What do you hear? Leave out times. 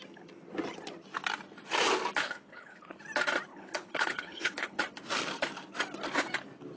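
Old fired bricks clinking and knocking against each other as they are handled and set down by hand, a run of sharp, irregular clacks.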